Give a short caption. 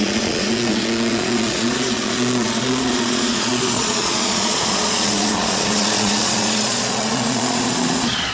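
International pulling tractor's engine at full throttle under the load of the weight-transfer sled, with a high whine over it. Its pitch wobbles up and down.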